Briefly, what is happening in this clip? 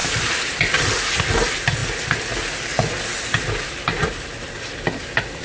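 Eggplant and eggs being stirred in a hot frying pan: a steady sizzle that slowly fades, with frequent clicks and scrapes of the stirring utensil against the pan.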